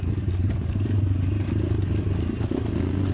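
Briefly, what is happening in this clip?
Pit bike's YX 140 four-stroke single-cylinder engine running at low, uneven revs while stopped.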